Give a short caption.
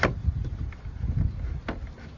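Screwdriver fixing a number plate in a plastic camera frame to a car's tailgate: scattered light clicks and knocks of tool, screws and frame.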